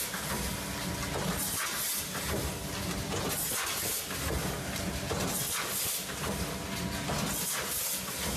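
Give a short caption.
Rotary premade-pouch packaging machine running.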